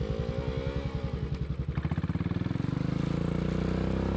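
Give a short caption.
Royal Enfield Classic 500's single-cylinder engine revving hard with the rear wheel digging into a slippery mud rut.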